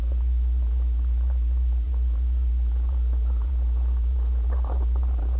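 Steady low electrical hum under faint crinkling and crackling of a plastic bag of model-kit parts being handled, busier about four and a half seconds in.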